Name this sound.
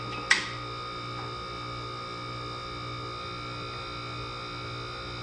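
air rifle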